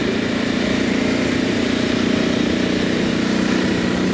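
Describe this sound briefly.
Motorcycle engine running steadily at motorway cruising speed, under a constant rush of wind and road noise.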